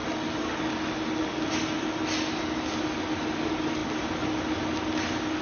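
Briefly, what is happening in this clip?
Electric arc welding on the steel furnace opening of a fire-tube boiler: a steady crackling hiss with irregular sharper pops, over a steady low hum.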